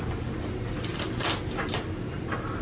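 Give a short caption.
Cat chewing and tearing at a crumpled paper ball.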